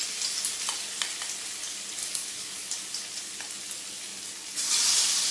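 Tofu patties frying in hot oil in a wok: a steady sizzle with scattered crackles. About three-quarters of the way through, the sizzle jumps suddenly louder as another spoonful of the tofu-and-egg mixture goes into the oil.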